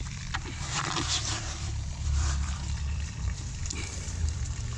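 A steady low motor hum, with scraping and crunching as a hand digs through wet sand and lumps of lime scale in a plastic bucket. The sediment was flushed out of a hot water storage tank.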